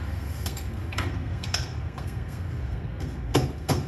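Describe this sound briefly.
Socket ratchet clicking in long runs as the front brake caliper's mounting bolts are wound out, with a few heavier metallic knocks.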